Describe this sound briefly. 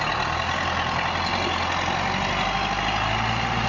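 John Deere 500C backhoe loader's engine running, its speed rising and falling as the machine drives across gravel and works the front loader.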